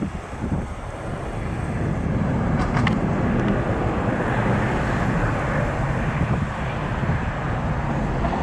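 Jet engine noise from an Airbus A310 airliner climbing away overhead: a steady low rumble with a hiss above it, swelling about one and a half seconds in, with some wind on the microphone.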